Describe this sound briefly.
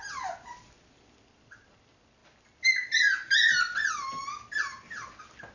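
Puppy yipping and whining in quick runs of short, high-pitched cries.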